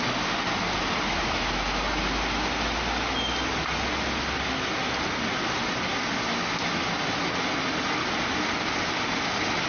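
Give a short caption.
Steady hiss of rain and running floodwater, with vehicles, among them a bus, driving through the flooded street and splashing.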